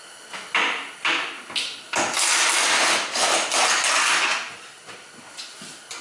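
Impact gun spinning off subframe bolts: three short bursts in the first two seconds, then one longer run of about two and a half seconds.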